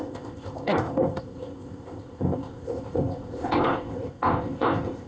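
Metal clunks and clinks from the steel blade-holder arm of a circular saw blade sharpener being handled and fitted on a steel bench: a handful of separate knocks, the loudest near three and a half seconds in.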